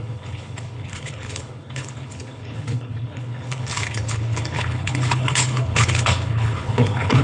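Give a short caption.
A cardboard box and the plastic packaging of a pulse oximeter being handled: a few sharp taps and knocks.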